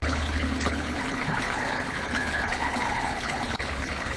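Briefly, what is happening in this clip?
Steady splashing of water pouring from a pipe into a concrete koi tank, with chickens clucking and crowing in the background.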